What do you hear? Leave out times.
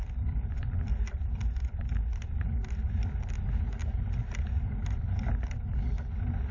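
Heavy wind buffeting on the microphone of a camera moving along a road: a loud, steady, low rumble with frequent small clicks and rattles.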